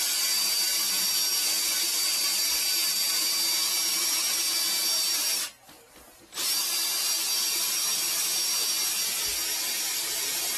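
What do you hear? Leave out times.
Flex-shaft drain cleaning machine running steadily, spinning its shaft inside a clogged drain line, with a high whine over the motor noise.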